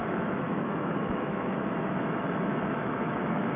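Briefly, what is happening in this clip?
Steady drone of a paramotor trike's engine in flight, mixed with wind noise.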